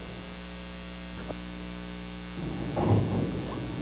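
Steady electrical mains hum with its overtones on an old videotape soundtrack. About two and a half seconds in, a faint rougher room noise joins it, with a brief louder patch just after.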